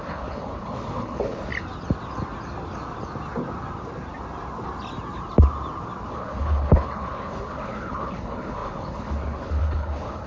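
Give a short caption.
A flock of chickens clucking in a steady, crowded murmur, with scattered higher calls.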